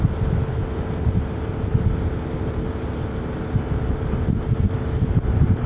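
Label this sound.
traffic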